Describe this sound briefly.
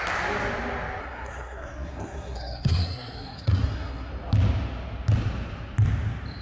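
Basketball dribbled on a wooden sports-hall floor.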